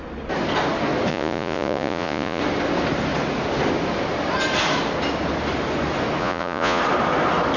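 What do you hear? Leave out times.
Rumble and clatter of a skyride's gondola cabins running through the loading station, with several sharp metal clanks.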